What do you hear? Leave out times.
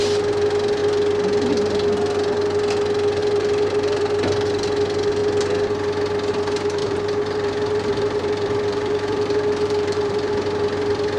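35 mm cinema film projector being set going.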